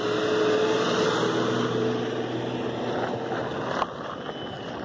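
Road noise while riding: a steady vehicle engine hum as a bus passes close, fading out about three seconds in, with wind rushing over the microphone throughout. There is a single sharp knock about four seconds in.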